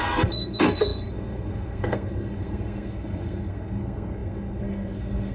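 Brewsly espresso machine: a steady hiss cuts off under half a second in, followed by a short high beep and a few sharp clicks as its top buttons are pressed, then only a faint low hum.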